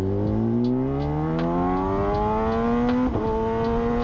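Kawasaki Ninja ZX-10R's inline-four engine pulling hard from a junction, its pitch rising steadily for about three and a half seconds. An upshift then drops the pitch, and it holds steadier.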